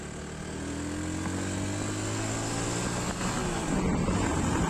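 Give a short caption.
Yamaha automatic scooter engine pulling away.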